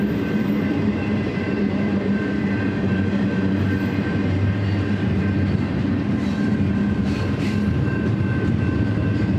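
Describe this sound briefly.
Double-stack intermodal container well cars rolling past at speed, a steady rumble and clatter of wheels on rail. A thin steady high squeal runs over it.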